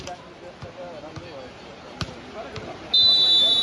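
A volleyball bounced on the hard dirt court a few times, with one loud knock about two seconds in. Then a referee's whistle is blown as one steady blast of just under a second near the end, the signal for the serve. Crowd chatter runs faintly underneath.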